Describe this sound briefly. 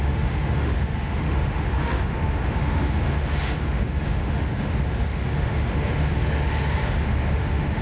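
Steady low rumble of engine and tyre noise heard inside the cabin of a moving Toyota Innova.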